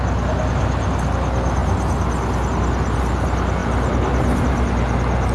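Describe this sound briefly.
Open-field ambience: a steady low rumble on the microphone.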